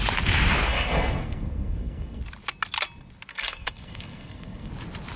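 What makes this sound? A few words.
rifle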